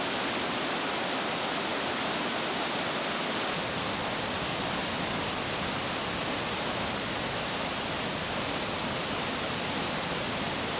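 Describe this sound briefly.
Waterfall and whitewater rapids rushing, a loud steady wash of water noise.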